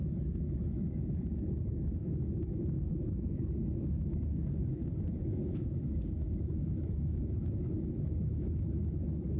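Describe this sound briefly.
Steady low rumble of a jet airliner's engines and airflow, heard inside the passenger cabin during the climb after takeoff.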